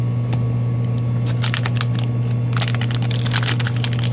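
A sealed 2019-20 Upper Deck CHL hockey card pack crinkling and tearing open in the hands, a run of dense crackles that starts about one and a half seconds in and thickens past the middle. A steady low hum runs underneath.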